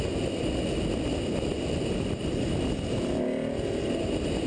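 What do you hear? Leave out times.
2012 Ford Mustang GT's 5.0-litre V8, breathing through a Borla ATAK exhaust, driven hard. It rises and falls in pitch again and again as the car accelerates, lifts and accelerates through a tight cone course.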